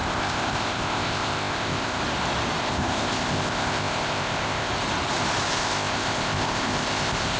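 Steady rush of high flood water pouring through the Cordell Hull Dam spillway gates and churning in the turbulent river below.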